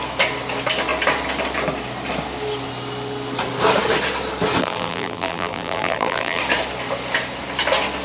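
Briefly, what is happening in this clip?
Demolition work on concrete: many irregular metallic clanks and knocks over a steady machine hum.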